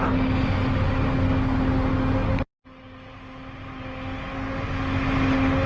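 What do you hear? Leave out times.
John Deere 8600i self-propelled forage harvester chopping grass, with the tractor and silage trailer running alongside. Steady engine drone with a high hum held on one pitch.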